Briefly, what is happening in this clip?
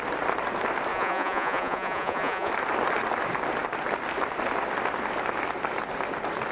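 Large audience applauding steadily.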